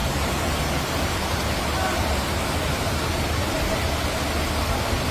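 Steady rushing noise of torrential rain and floodwater running through a city street.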